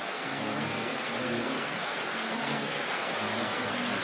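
Steady background hiss: an even noise with no distinct sounds in it.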